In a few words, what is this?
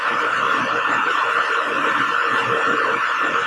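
running tap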